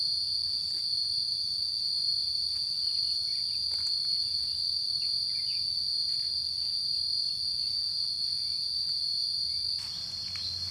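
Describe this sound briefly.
Insects droning in a steady high-pitched chorus.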